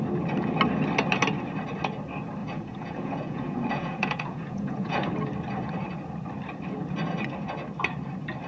Biliakiemis, Lithuania, barbed wire, winter - barbed wire, winter
contact microphones on a barbed wire, winter, wind, snow